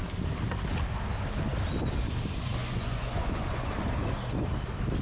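Steady wind rumbling on the microphone, with choppy river water around a small boat.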